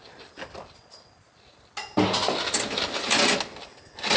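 Knocks, clinks and scraping as a long timber beam is handled and pushed up into place overhead: a few faint taps at first, then from about halfway an uneven stretch of knocking and scraping that is loudest near the end.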